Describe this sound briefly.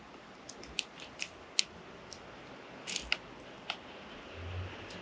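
Small birds pecking or tapping on a hard surface: scattered sharp clicks at irregular intervals.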